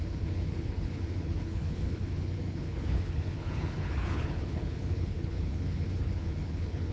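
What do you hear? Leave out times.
Steady low rumble of a New Mexico Rail Runner passenger coach rolling along, heard from inside the car.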